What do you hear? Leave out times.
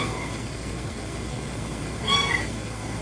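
Month-old ginger kitten mewing.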